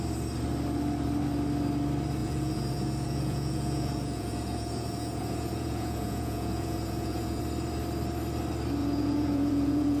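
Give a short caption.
PC120 hydraulic excavator's diesel engine running steadily under hydraulic load as the bucket swings and tips out concrete, heard from inside the cab.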